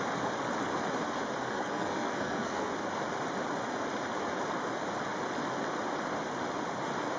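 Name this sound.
river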